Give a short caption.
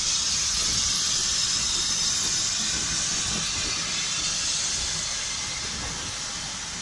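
Small 1916 Hudswell Clarke saddle-tank steam locomotive running slowly past with its train. A steady hiss of escaping steam grows loudest as the engine goes by, over the low rumble and knock of wheels on the rails.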